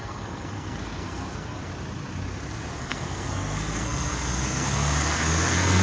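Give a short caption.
Road traffic.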